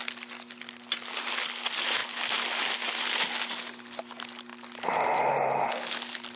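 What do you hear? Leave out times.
Plastic bubble wrap crinkling and crackling irregularly as the packed chassis is handled. A steady low hum runs underneath.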